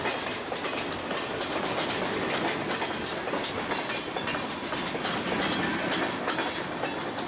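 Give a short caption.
A Norfolk Southern freight train of boxcars rolling past close by: a steady rumble of steel wheels on the rails, with repeated clicks as the wheels cross rail joints.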